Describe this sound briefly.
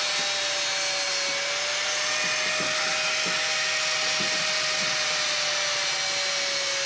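Corded angle grinder running steadily, grinding into the steel door hinge to take off the old hinge pin on a Jeep Cherokee XJ door.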